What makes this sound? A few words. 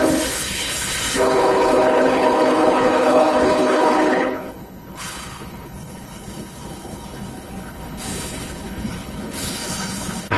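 train horn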